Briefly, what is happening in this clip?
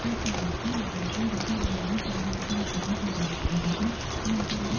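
Steady rain ambience with scattered small clicks and crackles.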